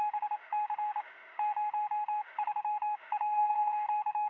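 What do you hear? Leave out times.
Morse code: a single steady beep keyed on and off in short and long pulses, over a hiss of radio static.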